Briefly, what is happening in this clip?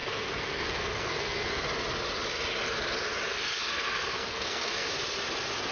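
A train of Pullman coaches passing close by at speed: a loud, steady rush of wheels rumbling and clattering over the rails.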